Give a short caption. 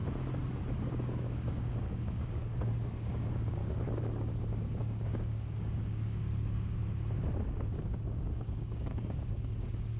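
MGC-GT's straight-six engine pulling the car under load.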